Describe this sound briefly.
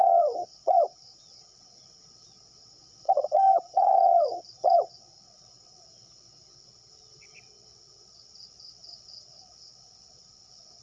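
Spotted dove cooing in the sibero call style used to lure other doves.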